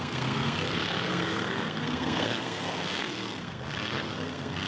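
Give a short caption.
Several demolition derby cars' engines revving hard at once, their pitches sweeping up and down as they drive and ram, with repeated bangs and crunches of car bodies colliding.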